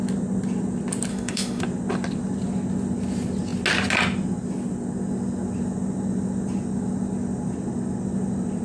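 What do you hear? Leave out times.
A steady low hum.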